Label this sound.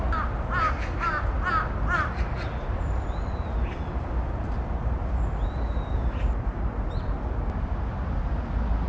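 crow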